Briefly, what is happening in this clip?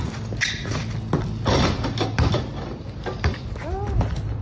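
Basketball bouncing on the paved driveway: a series of sharp, single bounces at uneven intervals.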